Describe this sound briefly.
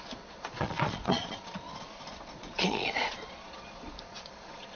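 Humpback whale sounds heard inside a sailboat's cabin: squeaky calls that slide up and down in pitch, with a few deeper moans. Several loud knocks and thumps come in among them.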